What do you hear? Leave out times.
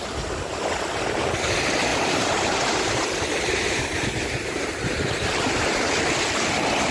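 Small sea waves washing onto a sandy shore.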